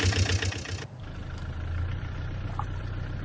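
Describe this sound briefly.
Engine sound with a loud, fast, even chugging.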